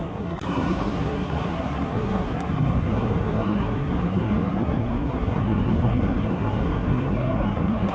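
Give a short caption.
Steady road and engine noise heard from inside a moving car.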